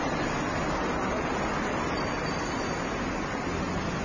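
Steady street noise, an even roar with no distinct events: traffic and crowd together, with some wind on the microphone.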